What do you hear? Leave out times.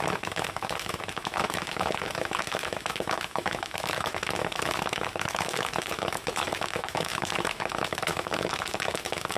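Corn kernels popping in woks of hot oil.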